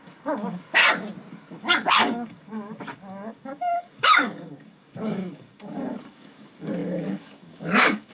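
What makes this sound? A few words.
puppy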